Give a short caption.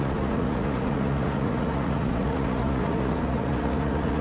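Scania L94IB bus's rear-mounted DSC9 9-litre six-cylinder turbo diesel heard from inside the passenger cabin while driving at a steady speed: a constant engine drone with a steady whine over road noise.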